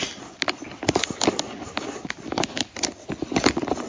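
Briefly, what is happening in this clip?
Close handling noise as something is plugged in: a busy run of clicks, knocks and rustles near the microphone.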